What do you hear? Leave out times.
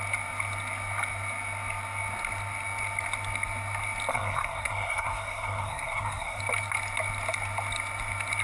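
Model boat's motors and propellers running steadily, heard from a camera mounted on the boat's deck, with small waves slapping and splashing against the hull.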